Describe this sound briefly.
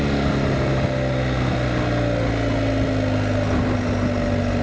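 Motorcycle engine heard on board while riding, over a steady rush of wind.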